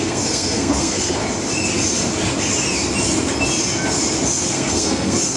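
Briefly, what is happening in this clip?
MTR M-Train electric multiple unit heard from inside the car while running along the track.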